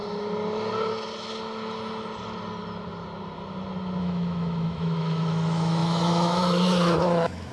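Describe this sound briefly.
BMW E30 race car engine and exhaust at hard throttle on a hill climb, its revs rising and falling through gear changes and corners.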